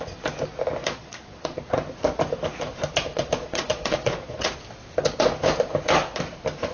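Phillips screwdriver turning a small panhead screw into a plastic brush-cutter blade guard: a run of irregular small clicks and ticks, one sharper click near the end.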